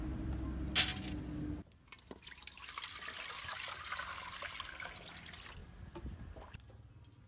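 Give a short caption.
A kitchen knife cutting elephant foot yam on a wooden chopping board, a scatter of clicks and knocks with a few louder strikes.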